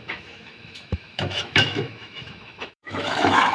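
A few light clicks and knocks, then, after a short break, a spiced curry in a steel kadai boiling hard: a dense, crackling bubbling.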